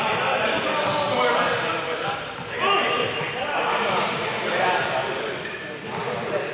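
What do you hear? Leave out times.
A ball bouncing again and again on the hard floor of a large, echoing sports hall, with several people's voices talking and calling over it.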